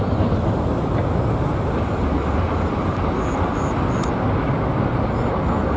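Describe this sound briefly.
Steady low outdoor rumble at an even level throughout, with a few faint clicks.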